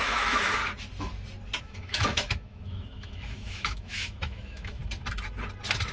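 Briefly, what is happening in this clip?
Handling of a laptop motherboard as it is worked loose from the plastic chassis: a string of small clicks and knocks.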